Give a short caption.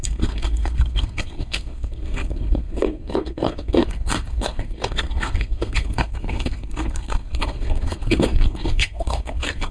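Close-up eating sounds of a person chewing and crunching food: a steady run of irregular, crisp crunches and wet chewing clicks.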